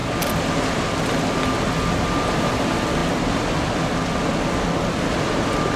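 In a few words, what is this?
cruise ship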